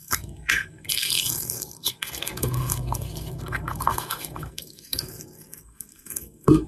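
A clear plastic bottle of blue glitter slime being handled and squeezed: the plastic clicks and crinkles, and the slime squelches and crackles as it is pushed out, with many sharp clicks throughout.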